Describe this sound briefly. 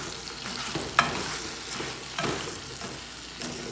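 Chicken and rice frying in oil in a large pot, sizzling steadily.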